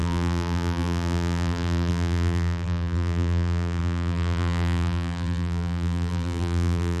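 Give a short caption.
Motorcycle and scooter traffic passing over a level crossing, their small engines running steadily.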